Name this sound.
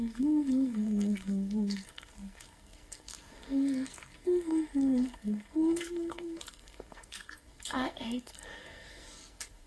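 humming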